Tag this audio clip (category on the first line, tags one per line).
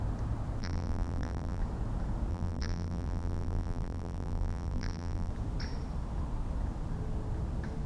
Soundscapes > Nature
alice-holt-forest
artistic-intervention
field-recording
modified-soundscape
natural-soundscape
nature
raspberry-pi
sound-installation
soundscape
weather-data